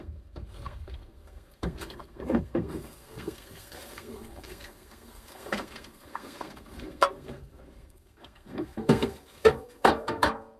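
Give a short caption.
Dry hay and fodder rustling as it is tipped from a metal basin into a metal feed trough, with irregular knocks and scrapes on the metal. Goats push in to eat at the trough.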